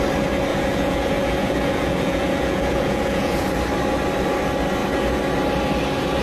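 A/C recovery-and-recharge machine running while it charges refrigerant into a car's air-conditioning system: a steady hum with an even hiss, the sound of the charge flowing in, which the mechanic at first took for a leak.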